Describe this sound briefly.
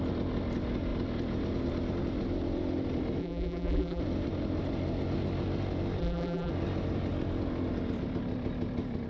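Motorcycle engine running under way.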